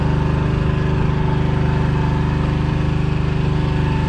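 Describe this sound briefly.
Boat's generator running at a constant speed, a loud, even drone that does not change, with a few faint ticks over it.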